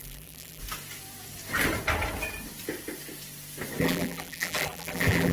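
Someone handling a kitchen refrigerator: footsteps and the fridge door being opened, with three short bouts of soft knocks and rustling as things are moved, over a faint steady low hum.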